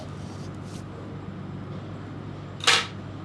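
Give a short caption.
Steady low hum of room tone.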